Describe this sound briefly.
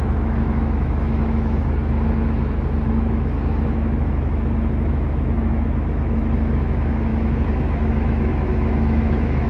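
Scania R 450's 13-litre straight-six diesel engine idling steadily, heard from inside the cab as a low, even hum.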